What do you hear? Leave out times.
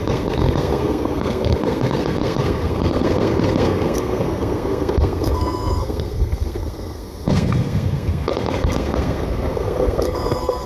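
Fireworks display: repeated bangs of shell bursts and launches with crackling, irregular and frequent, over a steady low rumble.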